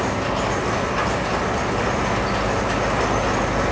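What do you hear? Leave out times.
Sawmill machinery running steadily, a loud mechanical drone with a steady hum.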